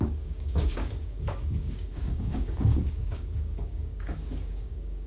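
Kittens wrestling and scampering on the floor: a run of soft thumps and knocks, the loudest about three seconds in, over a steady low hum.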